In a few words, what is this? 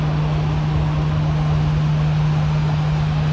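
vehicle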